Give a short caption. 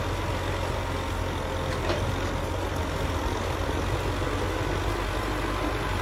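Kubota M6040 tractor's four-cylinder diesel engine running steadily under load while pulling a tillage implement through dry soil.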